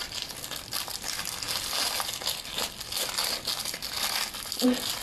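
Thin clear plastic cup crinkling and crackling as it is squeezed and crumpled in the hands, with foam cubes being worked out of it.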